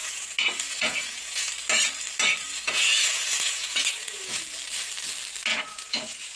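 Steel spatula stirring and scraping chopped onion, tomato and chilli with masala frying in ghee on a tawa: a steady sizzle with several sharp, irregular scrapes and clacks of the spatula against the griddle.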